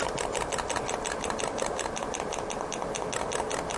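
Computer keyboard's Delete key being tapped rapidly and repeatedly, about nine faint clicks a second, to enter the BIOS setup while the PC boots.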